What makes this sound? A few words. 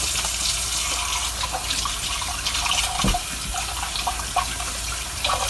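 water tap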